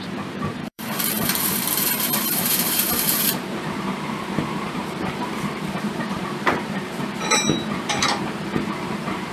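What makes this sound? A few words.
arc welder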